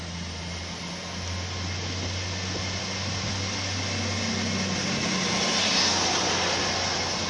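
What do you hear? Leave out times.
Class 802 bi-mode express train pulling away from the platform on its underfloor diesel engines.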